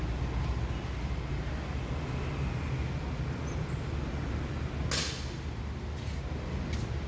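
Power liftgate of a 2022 Cadillac Escalade being released at its emblem button and swinging open, over a steady low rumble. A sharp click comes a little after halfway and a fainter one near the end.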